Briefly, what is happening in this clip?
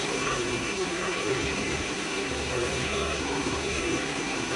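Steady electrical hum made of several held tones, with faint scattered background noises and no clear bird calls.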